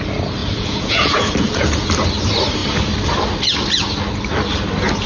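Dogs at play, with a few short, faint whines about a second in and again near four seconds.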